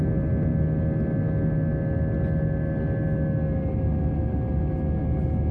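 Jet airliner cabin noise in flight: a steady roar with the hum of the underwing turbofan engines. The engine tones drop slightly about three and a half seconds in.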